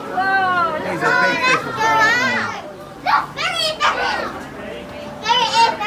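Young children's high-pitched, excited voices: calls and exclamations with no clear words, coming in a few spells with short pauses between.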